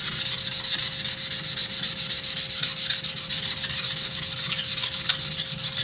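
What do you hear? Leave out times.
Carbon-steel blade of a honyaki yanagiba being rubbed back and forth on a slurry-covered green whetstone: a steady gritty scraping as the face of the blade is ground flat.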